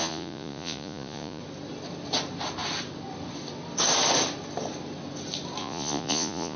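A small knife peeling strips of skin from an eggplant, with faint scraping and light clicks, and a louder brief scuffing noise about four seconds in.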